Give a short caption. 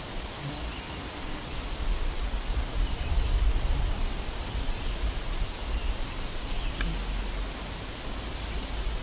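An insect trilling steadily in fast, even, high-pitched pulses, with faint scattered chirps and a low rumble that swells and fades.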